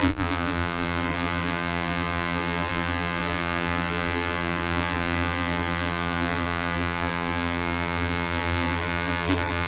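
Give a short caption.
Steady mechanical hum with a constant low tone, like a running fan or appliance motor.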